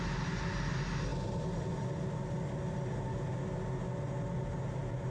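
A-10 Thunderbolt II's turbofan jet engines running, heard from the open cockpit: a steady drone with a strong low hum and a few constant tones.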